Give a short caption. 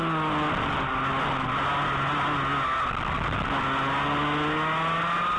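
Racing kart engine heard loud from on board.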